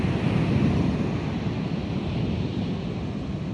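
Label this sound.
ocean waves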